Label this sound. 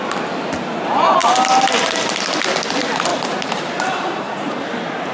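applause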